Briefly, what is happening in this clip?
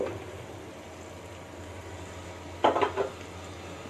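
Metal spoon stirring and scraping stir-fried chicken, egg and vegetables in a metal cooking pot, clanking against the pot so that it rings.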